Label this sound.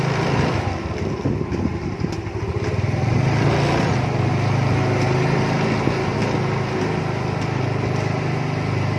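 motorcycle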